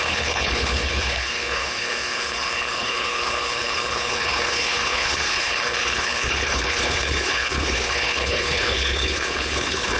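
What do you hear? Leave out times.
Electric hand mixer running steadily, a constant motor whine, its two wire beaters churning through softened butter in a glass bowl to cream it.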